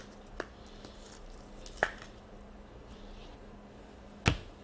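Trading cards and a plastic card sleeve being handled on a desk: a few light clicks and taps, then a sharper knock about four seconds in as cards are set down on the tabletop.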